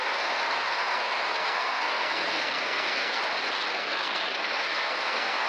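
Loud, steady rushing noise of strong wind and breaking surf, with no let-up.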